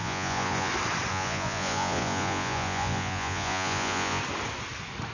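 Small waves washing onto a pebbly shore, with wind rushing over the microphone; faint voices carry from farther out on the water.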